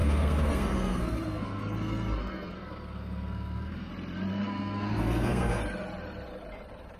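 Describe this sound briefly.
Land Rover Discovery 1's 300Tdi four-cylinder turbodiesel engine working at low speed as the truck crawls over rock, revving up in bursts and easing off.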